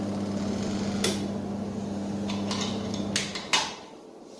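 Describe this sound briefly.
Washing machine motor humming steadily.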